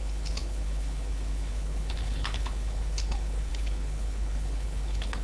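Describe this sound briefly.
Typing on a computer keyboard: quick runs of keystrokes broken by short pauses.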